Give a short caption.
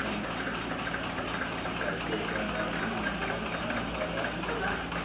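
Steady indoor background hum with a faint murmur of distant voices and a light, fast regular ticking.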